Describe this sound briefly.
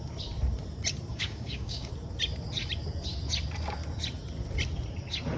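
Sparrows chirping at a feeder: many short, high chirps at irregular intervals, over a faint, steady, low background rumble.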